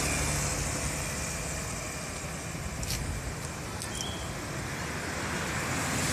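Street traffic: motor vehicles, motorcycles among them, running past, their engine drone fading in the middle and rising again near the end. Two faint light clicks come about two and a half and three and a half seconds in.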